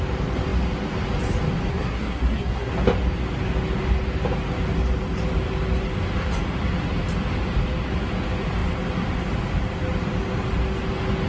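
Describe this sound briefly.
Cabin sound of an Airbus A319 with IAE V2500 engines taxiing: a steady engine hum with two held tones over a low rumble.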